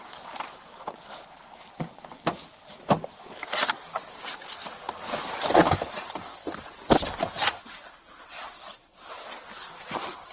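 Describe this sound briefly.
Footsteps and the rustle and knock of clothing and gear against a body-worn camera, in an irregular run of knocks.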